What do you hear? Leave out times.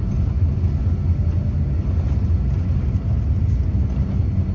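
Boeing 787-8 jet engines heard from inside the cabin on the takeoff roll: a loud, steady rumble with a faint wavering whine above it as the airliner accelerates down the runway.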